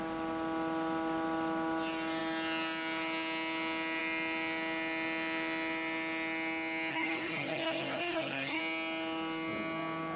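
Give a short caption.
A loud, steady droning tone with many overtones, held almost unbroken.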